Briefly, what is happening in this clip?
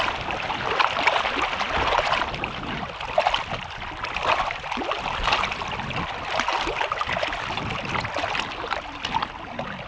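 Small wind-driven waves lapping and splashing on a lake, a continuous wash of many small splashes.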